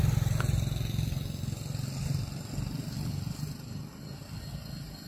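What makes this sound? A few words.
vehicle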